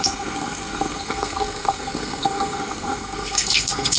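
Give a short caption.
Water tap running steadily into a sink, with a few brief louder splashes of water.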